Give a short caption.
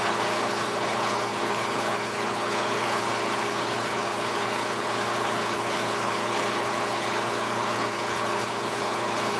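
Engine driving an antique circle sawmill, running steadily with the large circular saw blade spinning free, not in the cut. A steady hum that does not change.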